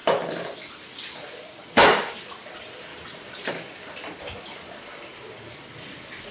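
Kitchen work at a counter: dishes and utensils knocking and clattering several times, the loudest knock about two seconds in, over a steady hiss like running water.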